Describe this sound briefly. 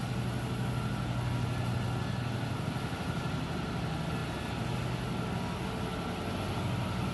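EMD GP60 diesel-electric locomotive's turbocharged V16 two-stroke engine running as the locomotive moves along the track: a steady low drone with a steady whine over it. A few sharp clicks cut through.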